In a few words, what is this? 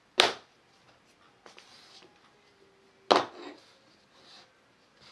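edge beveler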